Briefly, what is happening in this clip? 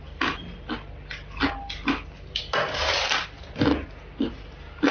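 Close-up crunching of freezer frost being bitten and chewed.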